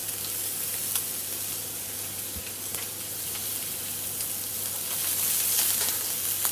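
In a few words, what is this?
frying pan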